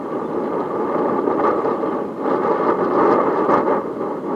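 Boeing 737 airliner heard from a distance on final approach with its landing gear down: its jet engines give a steady, noisy rumble that grows a little louder past the middle.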